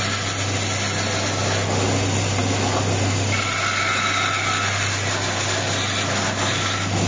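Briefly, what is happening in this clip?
Band saw running steadily with a low motor hum while its blade cuts through a wooden board fed by hand.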